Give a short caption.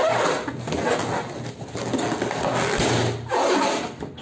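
Hands rubbing and squeezing a large inflated latex balloon, making a loud squeaky rubbing of skin on latex.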